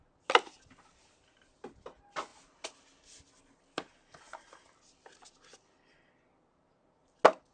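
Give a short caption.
Sharp clacks and taps from trading cards in hard plastic holders and a card box being handled by gloved hands and set down on a table, about seven in all at uneven intervals.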